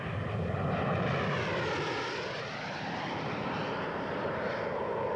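Hawker Hunter jet fighter's single Rolls-Royce Avon turbojet flying past in a steady rushing jet roar. Its tone sweeps down around the middle and rises again as the aircraft passes.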